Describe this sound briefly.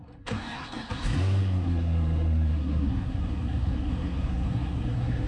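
2006 Pontiac GTO's LS2 V8 idling through aftermarket long-tube headers and an X-pipe, heard at the exhaust tips.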